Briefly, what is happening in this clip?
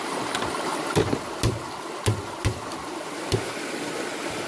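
Hammering on a bamboo furniture frame: a few separate blows.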